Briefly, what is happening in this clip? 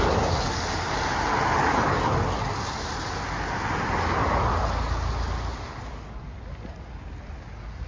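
Cars passing one after another on a wet road, tyres hissing on the wet tarmac, three passes swelling and fading in turn.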